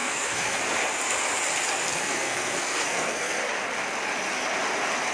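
Fire hose spraying water onto a burning house: a steady rushing hiss.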